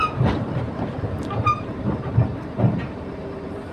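Komatsu D85SS crawler dozer driving down off a self-loader trailer: its diesel engine rumbles steadily under irregular clanks and knocks from its steel tracks on the trailer deck, with a few short squeaks.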